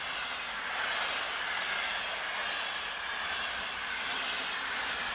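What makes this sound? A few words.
passenger train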